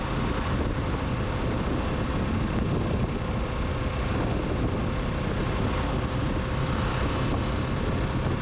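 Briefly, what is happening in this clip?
Kawasaki Z650's parallel-twin engine running at a steady pace while riding, with wind rushing over the microphone.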